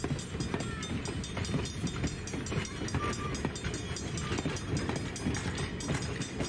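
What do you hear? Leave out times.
Vintage passenger coaches of a steam-hauled excursion train rolling past, their steel wheels rumbling and clattering over the rail joints in a steady clickety-clack.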